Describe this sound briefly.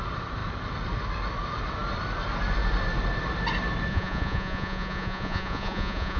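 Engine and road noise of a moving vehicle, heard from inside its cabin, running steadily throughout.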